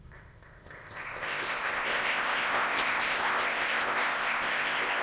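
Audience applauding: a few scattered claps about half a second in, quickly swelling into full, steady applause.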